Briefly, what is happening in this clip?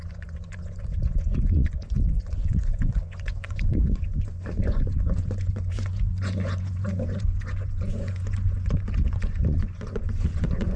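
A dog eating noisily from a plastic bowl.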